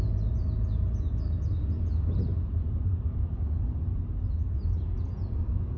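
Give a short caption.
Steady low rumble of a car driving along a road.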